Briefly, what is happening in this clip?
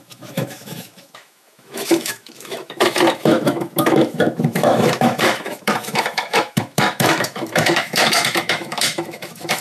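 Black plastic sink drain pipes and fittings being handled and fitted back together by gloved hands: a busy run of light plastic clicks, knocks and rubbing.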